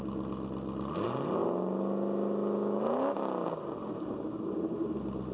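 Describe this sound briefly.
A 1979 Porsche 928's 4.5-litre V8 with the muffler deleted, idling steadily and revved several times.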